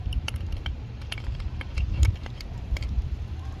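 Ratcheting spanner wrench clicking in short irregular strokes, a few clicks a second, as it tightens the nut on a side stand's shoulder pivot screw.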